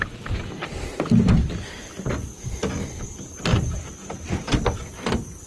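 Fishing gear and a plastic cooler being handled: scattered clicks and knocks, with heavier thumps about one and three and a half seconds in.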